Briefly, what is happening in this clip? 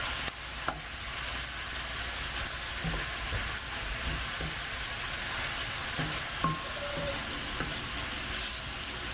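Beef chunks and sliced onions sizzling steadily in a hot stainless steel sauté pan while being stirred with a wooden spatula that scrapes and knocks against the pan now and then. The pan is hot enough that the meat is starting to scorch.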